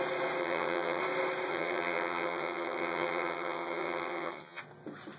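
Elna TSP 72C electric sewing machine running steadily at speed, stitching one of its built-in patterns through fabric. It stops about four and a half seconds in, leaving a few light clicks and taps.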